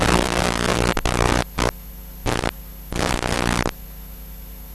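Several bursts of harsh static from videotape playback breaking up, in the first four seconds, then only a low steady hum.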